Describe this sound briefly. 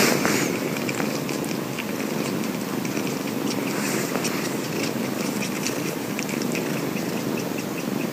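Kitten purring faintly and steadily.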